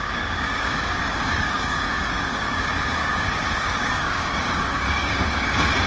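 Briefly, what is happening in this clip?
Motorcycle engine running at a steady low hum while riding, with wind rushing over the microphone.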